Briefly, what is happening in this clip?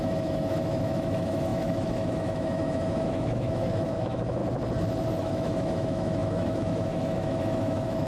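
Helicopter cabin noise heard from inside the aircraft: a steady drone of engine and rotor with a constant whine over it, unchanging throughout.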